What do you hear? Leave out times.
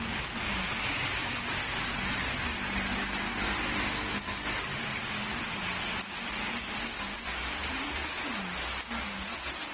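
Heavy rain pouring steadily onto a wet road, with vehicles driving through it.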